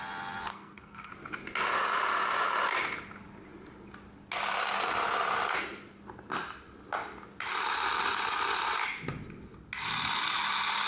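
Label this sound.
film camera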